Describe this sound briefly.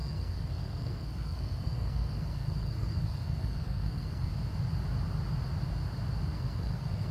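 A steady, high-pitched insect drone over a low, constant rumble, with no distinct calls or knocks.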